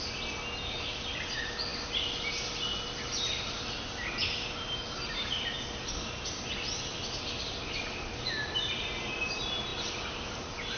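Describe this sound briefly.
Several small birds singing, with many short, high chirps and trills overlapping throughout, over a faint steady hum and low outdoor background noise.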